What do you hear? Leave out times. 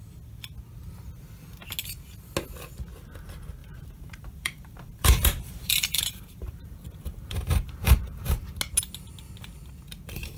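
Small hand-tool work on a model railway layout: scattered sharp clicks, light scrapes and small metallic clinks at irregular intervals, a few louder knocks among them, as a tool works the dried filler between the track.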